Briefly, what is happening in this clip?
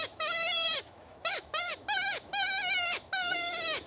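Predator call luring a fox.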